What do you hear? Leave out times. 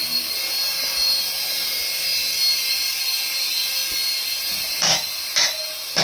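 Small toy RC helicopter's electric rotor motors whining at a high pitch, the pitch rising and dipping with the throttle.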